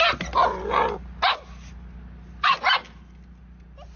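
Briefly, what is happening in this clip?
Dogs yipping and barking in short bursts while playing.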